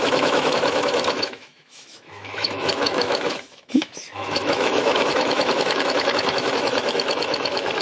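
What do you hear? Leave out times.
Old Singer sewing machine running fast as it stitches free-motion lines into paper.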